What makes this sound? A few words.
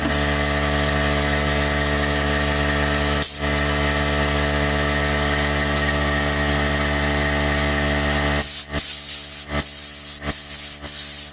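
air blow gun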